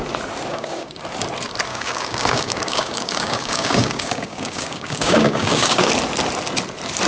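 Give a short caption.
Clear plastic film around a potted plant and a cardboard shipping box rustling and crinkling as they are handled.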